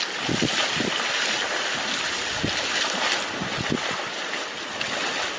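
Legs wading fast through shallow river water: a steady rush of splashing, with a few heavier sloshing strides.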